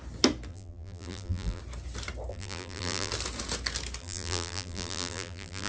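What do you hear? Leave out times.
Tissue paper and a paper gift bag crinkling and rustling as the paper is pulled out.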